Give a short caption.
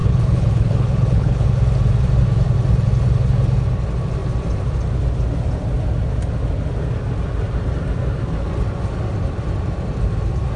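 Vehicle engine and road noise heard from inside the cab while driving.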